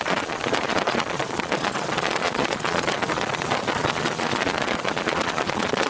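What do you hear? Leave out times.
Steady rush of wind and road noise from a vehicle cruising at highway speed, with a low engine hum underneath.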